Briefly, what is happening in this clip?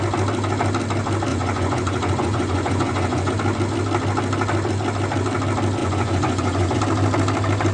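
Motor-driven meat grinder running steadily with a constant hum, its auger and plate grinding water beads (Orbeez) into crushed gel.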